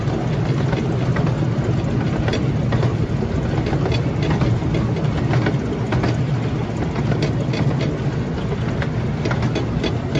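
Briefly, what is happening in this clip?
Narrow-gauge steam train heard from an open carriage while running: a continuous rumble from wheels on the track, with frequent irregular sharp clicks.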